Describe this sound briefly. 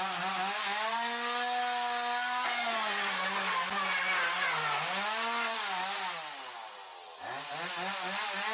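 Chainsaw engine starting up and revving high, its pitch sagging and recovering.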